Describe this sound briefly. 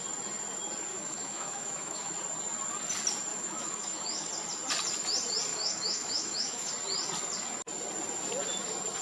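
Insects droning steadily at a high pitch.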